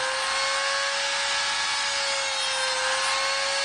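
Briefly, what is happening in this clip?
Handheld rotary tool with a small cutting disc running at high speed with a steady whine. Its pitch sags briefly several times as the disc bites into a servo output arm, cutting off the arm's spare arms.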